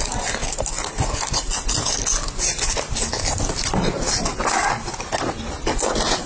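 Close-miked chewing of a crunchy puffed-grain and peanut bar: a dense run of small crackles and crunches, with a few louder crunches.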